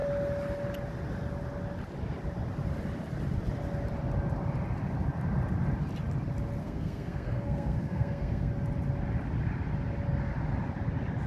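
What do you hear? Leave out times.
Freight train rolling across a steel truss bridge at a distance: a steady rumble, with a thin steady tone that comes and goes over the first two-thirds.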